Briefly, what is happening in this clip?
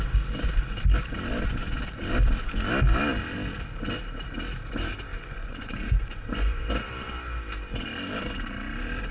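Enduro dirt bike engine heard from the rider's helmet, revving up and down as it is ridden over a rough track, climbing in pitch under throttle several times.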